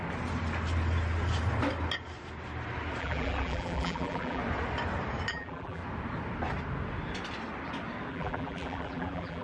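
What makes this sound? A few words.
street traffic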